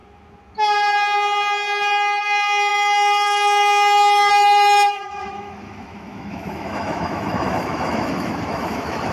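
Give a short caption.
Vande Bharat Express electric train set sounding its horn on the approach.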